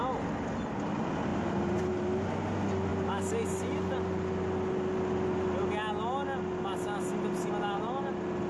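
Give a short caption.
Six-cylinder diesel engine of a Mercedes-Benz 1113 truck running at road speed, heard from inside the cab.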